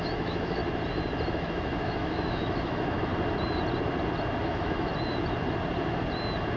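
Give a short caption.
Steady wind noise rushing on an outdoor microphone.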